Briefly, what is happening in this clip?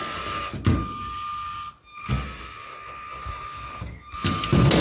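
Small electric motors of a LEGO robot whining in short runs as it drives and works its fork arms.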